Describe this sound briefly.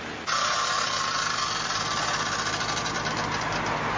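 Road traffic: cars passing.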